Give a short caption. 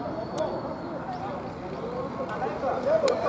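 Distant rugby players' voices calling and shouting over one another across the pitch as a scrum is set, too far off to make out words.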